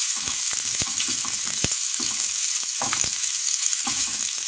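Sliced red onions frying in hot vegetable oil with a steady sizzle, while a wooden spoon stirs them and scrapes the pan in irregular strokes.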